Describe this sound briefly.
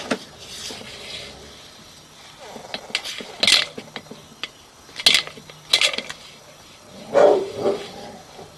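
Handling noise from feeding a sewer inspection camera's push cable into the drain line: scattered light clicks and knocks.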